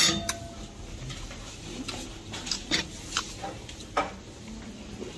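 Cutlery on a plate while eating: one sharp clink just after the start that rings briefly, then a few scattered soft clicks.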